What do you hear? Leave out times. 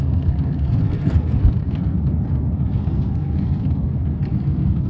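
Car cabin noise while driving: a steady low rumble of tyres and engine.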